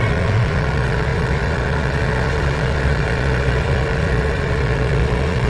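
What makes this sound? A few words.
engine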